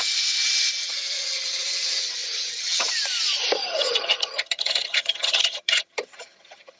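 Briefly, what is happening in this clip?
Hitachi angle grinder with a cutoff disc cutting through the protruding steel bolt ends of a pulley clamped in a vise.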